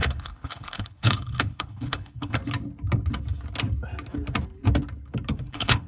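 Ridgid telescoping basin wrench being worked up onto a faucet mounting nut: irregular metal clicks and knocks as the tool bumps against the fittings and its jaw is set, over a low handling rumble.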